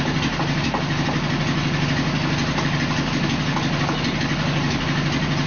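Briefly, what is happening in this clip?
Sawmill engine running steadily at idle, a constant low hum. Over it come scattered sharp metal taps of hammers striking a chisel as tacks are dug out of the timber.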